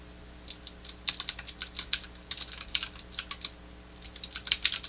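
Computer keyboard keys being typed, in quick runs of clicks from about half a second in until near the end, with short pauses between the runs.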